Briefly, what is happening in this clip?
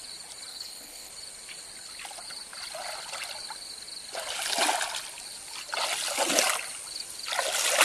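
Shallow creek water splashing and sloshing around someone wading in it, in several bursts.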